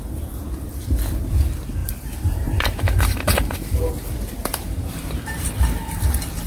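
A plastic spice shaker being handled while fish is seasoned in a ceramic bowl: a short cluster of sharp clicks and taps about three seconds in, and another click near five seconds, over a steady low rumble.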